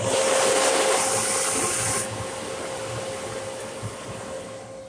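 Automatic car wash equipment hissing loudly: a spray or blast that swells up over the first second, drops off sharply about two seconds in, then fades away, over a steady hum.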